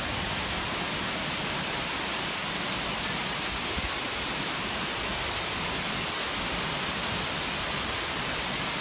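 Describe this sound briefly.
Steady, even rush of falling water from Shiraito Falls, its many thin streams pouring down a wide cliff, mixed with the rocky stream below.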